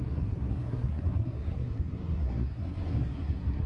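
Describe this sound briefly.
Cabin noise inside an Embraer ERJ-135 regional jet: its twin Rolls-Royce AE 3007 turbofans running steadily with a faint whine over a low rumble as the aircraft rolls along a wet runway.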